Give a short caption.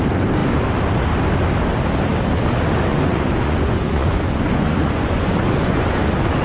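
Loud, steady rush of wind and engine noise buffeting a camera mounted outside a single-engine high-wing plane as it comes in to land.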